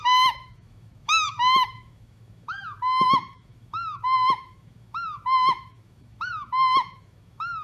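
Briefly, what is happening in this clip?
A dog's squeaky plush toy squeaking over and over in a steady rhythm.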